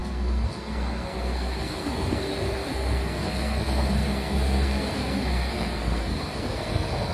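Transport for Wales CAF Class 197 diesel multiple unit running at a platform, a steady low rumble with faint humming tones. Wind is buffeting the microphone.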